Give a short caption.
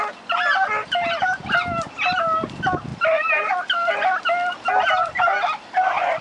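A pack of rabbit hounds giving tongue while running a rabbit: quick, short baying calls from several dogs overlapping one another, with no let-up.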